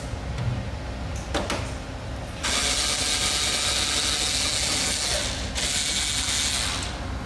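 Power screwdriver running in two runs, a longer one of nearly three seconds and a shorter one, backing out the screws of a photocopier's left-hand paper exit assembly, after a few light clicks.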